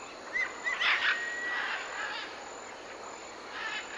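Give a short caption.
Mixed chorus of tropical forest birds calling: assorted chirps, whistled glides and trills over a steady high background hiss.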